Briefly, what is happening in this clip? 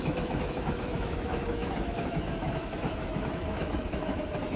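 New York City Subway 7 train running in on the elevated steel structure.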